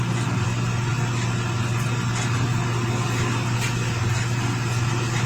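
A steady low machine hum, unchanging throughout, with a few faint ticks.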